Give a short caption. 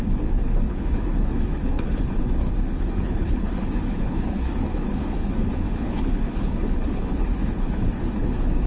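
Car driving slowly on a gravel road: a steady low rumble of engine and tyres, with a few sharp clicks.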